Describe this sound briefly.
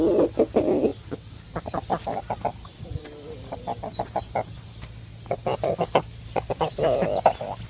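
Tringjyrshe (Kosovo tricolour) chickens clucking and pecking, with many short taps throughout.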